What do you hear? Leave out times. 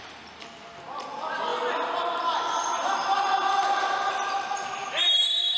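Indoor futsal play in an echoing hall: ball kicks and bounces, shoe squeaks and shouting voices.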